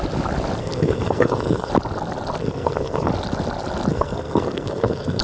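Chicken pieces sizzling and bubbling faintly in a pot while being stirred with a wooden spoon, with small crackles throughout and one sharp knock about one and a half seconds in.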